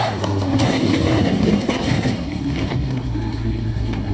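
A classic Porsche 911 rally car sliding off a gravel road into rocks and scrub, with a few crunches as it bumps over them. Its engine then settles to a steady low idle once the car has stopped.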